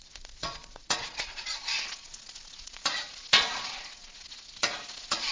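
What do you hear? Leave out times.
Chef's knife chopping on a wooden cutting board, a run of sharp regular knocks.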